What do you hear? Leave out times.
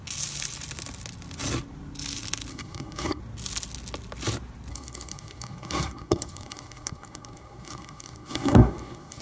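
Hands pressing and squeezing thick slime in a metal bowl.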